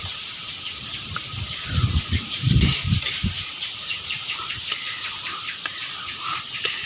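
Rural outdoor ambience: a steady high buzz of insects with a fast, even run of small chirps, about six a second, and a few low thuds one and a half to three seconds in.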